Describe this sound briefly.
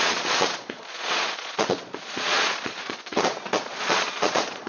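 Fireworks display.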